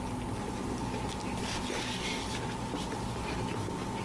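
Biting into a crispy fried chicken sandwich and chewing it, with faint scattered crunching crackles from the fried coating. A faint steady hum runs underneath.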